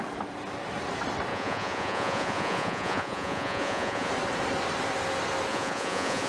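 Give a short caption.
Caterpillar tracked excavators working rubble: diesel engines and hydraulics running steadily under load with a held whine, along with the knocks and clatter of broken concrete in and off the bucket.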